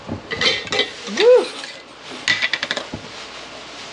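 Glass mason jars and a metal jar lid clinking and clattering on a stone countertop in two quick bursts while a flour slurry is being mixed, with a brief pitched sound that rises and falls about one and a half seconds in.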